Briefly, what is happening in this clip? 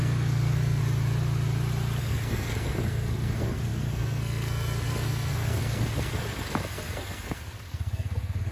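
Vehicle engine droning steadily while driving, heard from inside the cab, with a steady hiss of rain and tyre noise.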